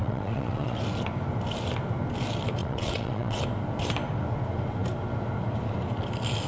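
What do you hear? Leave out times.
A wire brush is being scrubbed back and forth over a small forged iron pendant on the anvil to knock off loose scale.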